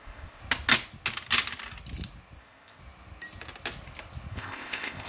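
Large hard beads clicking and clacking against each other and a plastic tray as a bead necklace is handled and lifted away, in a run of sharp, uneven clicks, followed near the end by a softer rustle of jewelry being handled.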